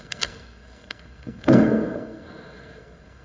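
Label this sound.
knock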